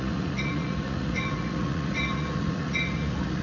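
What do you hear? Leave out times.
Metra commuter train's diesel locomotive idling with a steady drone.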